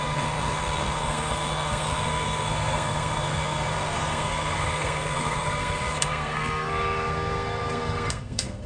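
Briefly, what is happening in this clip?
Small airbrush compressor running with the hiss of an airbrush spraying ink.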